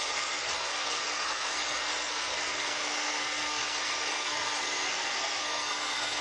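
Handheld hair dryer blowing steadily, a rush of air over a constant motor hum, aimed at the hairline to dry freshly applied lace wig glue.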